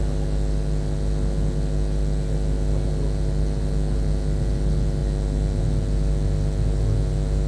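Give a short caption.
Steady, unchanging electrical hum and buzz, a low drone with a row of even overtones above it. It does not rise or fall.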